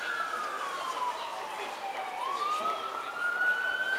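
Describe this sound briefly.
A wailing siren.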